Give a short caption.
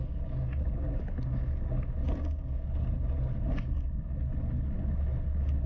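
Mountain bike ridden at race pace, heard through a bike- or helmet-mounted action camera: a loud, steady wind rumble on the microphone with frequent short rattles and clicks from the bike over rough ground.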